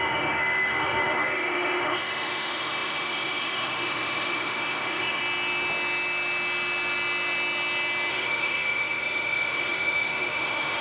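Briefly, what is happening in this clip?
Industrial wide belt sander running, its motors giving a steady hum and whine under the rasping hiss of abrasive belts sanding a wood panel as it feeds through.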